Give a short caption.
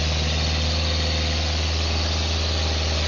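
Sonalika 750 tractor's diesel engine running hard under heavy load while dragging an 18-disc harrow through soil.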